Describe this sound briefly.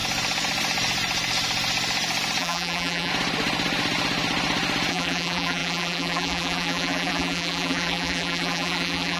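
Homemade table circular saw running steadily and ripping wooden planks lengthwise. A steady machine drone lies under a hissing cutting noise that shifts several times as boards are fed through the blade.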